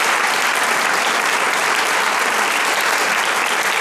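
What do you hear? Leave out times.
Seated audience applauding steadily after a speech.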